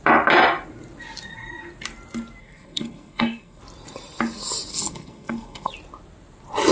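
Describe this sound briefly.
Eating sounds at a plate.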